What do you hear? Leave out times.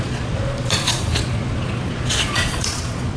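Raw spicy crab being eaten by hand: crab shells cracking and being pulled apart, with wet chewing and sucking clicks.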